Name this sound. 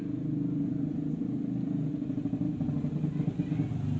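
engine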